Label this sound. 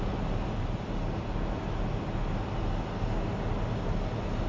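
diesel engine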